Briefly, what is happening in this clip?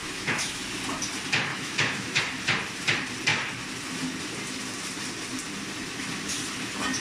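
Automatic paper straw wrapping machine running with a steady mechanical noise.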